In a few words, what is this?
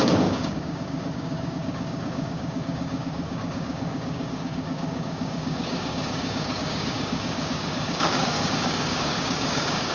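concrete mixer truck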